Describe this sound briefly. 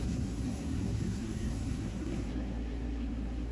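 John Deere garden tractor running with its front rotary broom sweeping thatch out of the lawn: a steady engine hum under a broad rushing noise.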